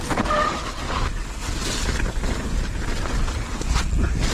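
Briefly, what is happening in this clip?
YT mountain bike descending a rough dirt and rock trail, heard from a camera on the rider: tyres rumbling over dirt and gravel, with frequent knocks and rattles as the bike hits rocks. Wind buffets the microphone.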